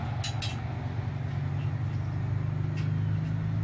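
Steady low engine drone, with a few light clicks about half a second in and again around three seconds.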